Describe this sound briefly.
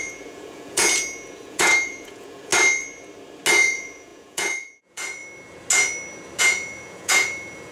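Hand hammer forging red-hot railroad-spike steel on an anvil.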